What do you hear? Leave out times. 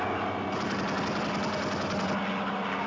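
Piston aero engines droning while machine guns fire in long rapid bursts, the sound of a WWII fighter dogfight.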